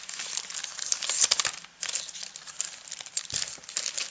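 Clear plastic packaging of a clear-stamp set crinkling and rustling as it is handled, in uneven crackles with a short pause about two seconds in.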